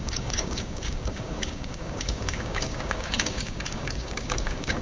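Scattered light clicks and ticks as small metal parts of a Ford 1.8 16-valve DOHC engine's timing-belt tensioner are handled and fitted by hand, with the anchor bolt and tensioner pieces knocking against each other.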